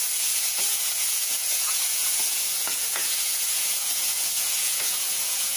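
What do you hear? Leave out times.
Wooden spatula stirring drumstick flowers, onion and tomato frying in oil in a metal kadai: a steady sizzle with irregular clicks and scrapes of the spatula against the pan.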